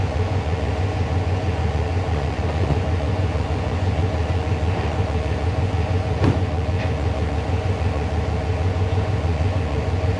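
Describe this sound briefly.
Pickup truck engine idling steadily, a low even rumble.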